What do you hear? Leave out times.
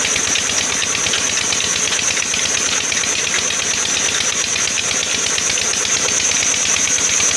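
A belt-driven band sawmill running steadily while its blade rips lengthwise through a log. The drive engine keeps up a fast, even knock, with a constant high whine over it.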